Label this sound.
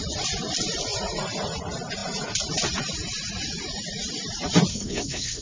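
spray can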